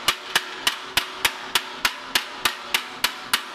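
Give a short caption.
Hammer blows on the sheet-steel 1935/36 Ford dash held against an anvil, hammering a torn, badly cut seam back together.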